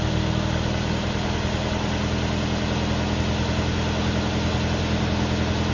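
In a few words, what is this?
car engine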